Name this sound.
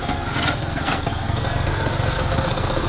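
truck engine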